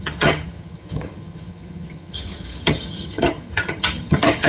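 A cat pushing through a pet door, its flap clicking and knocking in the frame: one sharp knock about half a second in, a couple more around three seconds, and a quick run of louder knocks near the end.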